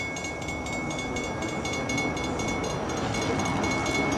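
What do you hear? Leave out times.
Railroad crossing warning bell ringing rapidly and evenly, with a low rumble growing steadily louder beneath it.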